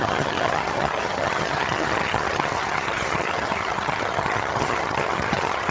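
A studio audience laughing and applauding steadily.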